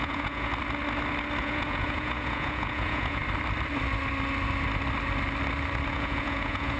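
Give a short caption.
Onboard sound of a Formula BMW single-seater's engine, a 1.2-litre motorcycle-derived four-cylinder, running at high revs on the straight with heavy wind and road noise.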